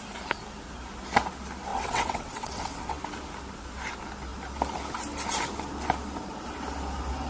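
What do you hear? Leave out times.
Cardboard box of a Meiji Kinoko no Yama candy-making kit being handled and turned over by hand: scattered light taps, scrapes and clicks.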